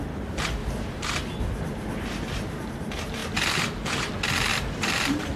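Camera shutters clicking: a couple of single shots, then rapid bursts in the second half.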